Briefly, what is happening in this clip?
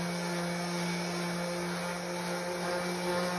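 DeWalt random orbital sander running steadily with a constant hum as it sands the paint back off the face of a carved wooden sign, leaving clean lines.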